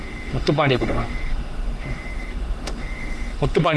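Steady low rumble of a car's engine and road noise heard inside the cabin, with a man's voice briefly about half a second in and again near the end.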